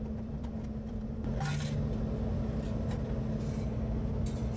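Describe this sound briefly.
Refrigeration condensing unit under a Delfield drop-in freezer running with a steady hum.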